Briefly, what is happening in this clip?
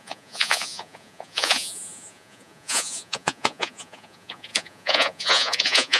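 Newspaper pages handled by hand.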